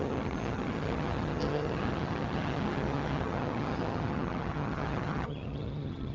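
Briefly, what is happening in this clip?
Road traffic going by.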